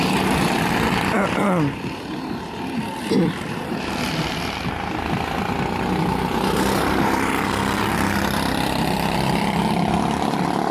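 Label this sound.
go-kart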